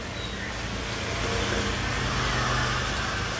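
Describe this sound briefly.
A steady low rumble of background noise.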